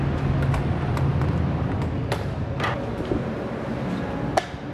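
Train station entrance and concourse ambience: a steady low hum under general background noise, with a few scattered sharp clicks and taps, the loudest shortly before the end.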